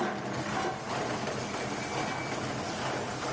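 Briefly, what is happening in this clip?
Stainless-steel cocoa cake crusher running, breaking up chunks of pressed cocoa cake fed into its hopper: a steady grinding noise full of crackling and rattling knocks.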